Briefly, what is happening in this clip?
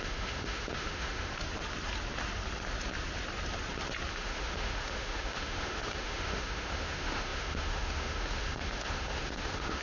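Rain falling steadily, a continuous hiss with many sharp, irregular drops striking a surface close by.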